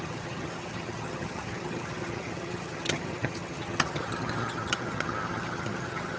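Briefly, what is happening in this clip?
Steady low hum and hiss of running aquarium equipment, such as a sponge filter and air pump.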